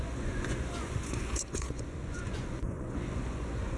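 Low, steady rumble of wind on the microphone, with a couple of light knocks about one and a half seconds in.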